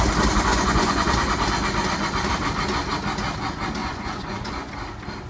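The 1919 Blackstone crawler's engine running with a steady, even beat of firing strokes, gradually getting quieter.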